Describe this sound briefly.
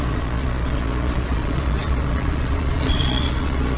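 Metal spatulas scraping and clicking against a steel ice-cream cold pan as a thin sheet of strawberry ice cream is smoothed and scraped up into rolls. The scrapes and clicks come irregularly over a steady low hum.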